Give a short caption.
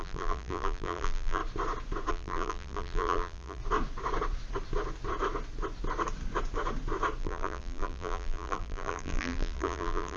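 Steel extra-fine nib of a TWSBI Classic fountain pen writing quickly on paper.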